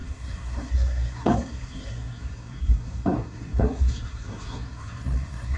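Fingers mixing rice and egg curry on a stainless steel plate: a few short clicks and scrapes against the metal, the sharpest about one and a half seconds in.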